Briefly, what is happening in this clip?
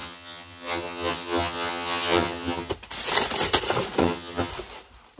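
Thin plastic shopping bag rustling and crinkling irregularly as snack packages and trash are pushed into it.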